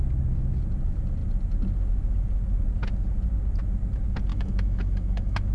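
Four-wheel drive's engine and tyres rumbling low and steady as it rolls along a dirt track, with a scatter of short sharp clicks in the second half.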